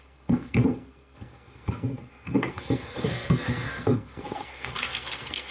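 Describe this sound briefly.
Handling noise from unpacking computer speakers on a wooden desk: irregular knocks and clatter as items and cables are picked up and set down.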